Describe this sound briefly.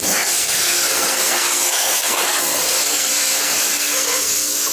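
High-pressure water spray from a car-wash wand, a loud steady hiss. It cuts off abruptly several times and starts again.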